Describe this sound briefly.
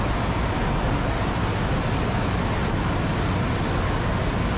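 Steady, loud din of a ship's engine room: diesel engines, pumps and other machinery running together, with a low hum underneath and a faint high whine.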